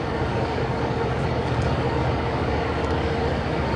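35-ton overhead crane running steadily as it is positioned to grip a railcar, a continuous mechanical hum with a steady mid-pitched tone.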